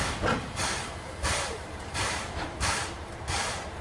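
Standing C11 steam locomotive's steam-driven air compressor pumping: a regular hissing puff about every two-thirds of a second over a low rumble.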